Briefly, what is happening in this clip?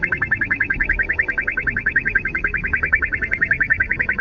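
Uniden R3 radar detector sounding its Ka-band alert for 34.7 GHz radar from oncoming traffic: a fast, steady string of short, high chirping beeps over low road noise.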